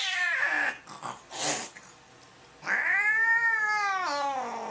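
An angry, fractious domestic tabby cat yowling while restrained: a long drawn-out yowl that breaks off about a second in, a short hiss, then a second long yowl that rises and slides down to a low growl-like end.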